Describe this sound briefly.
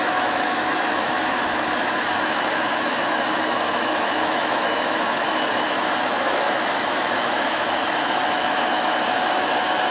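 A blower running steadily with a rushing noise and a high whine, forcing air up a long downspout pipe to blow leaves and debris out of a roof gutter.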